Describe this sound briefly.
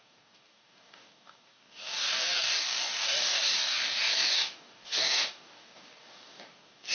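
Cordless drill with a keyless chuck.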